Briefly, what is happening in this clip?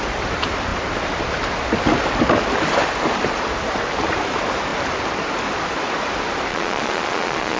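Shallow river water rushing steadily over a rocky riffle.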